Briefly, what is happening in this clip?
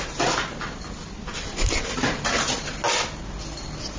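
Irregular light clicks, taps and rustles as a young cat bats a small object around on a tiled floor, mixed with the phone being handled.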